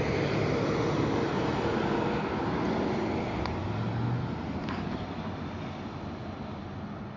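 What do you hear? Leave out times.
Highway traffic passing close by, with heavy trucks driving past.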